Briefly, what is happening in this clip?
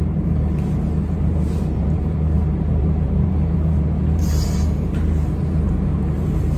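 Steady low machine hum with a constant rumble that does not change. A few faint, brief scuffs sound over it.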